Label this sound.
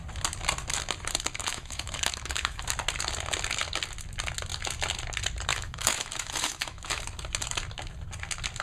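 packaging wrapper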